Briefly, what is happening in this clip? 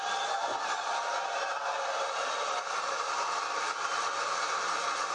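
A large audience clapping and cheering, steady and loud, in a recorded keynote.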